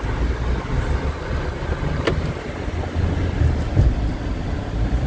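Low, steady road and engine rumble inside the cabin of a moving Mahindra Scorpio-N SUV. A single short click sounds about two seconds in.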